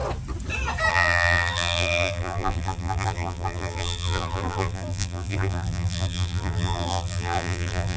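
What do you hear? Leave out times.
A flock of free-range chickens, many of them black Hmong chickens, clucks and calls continuously.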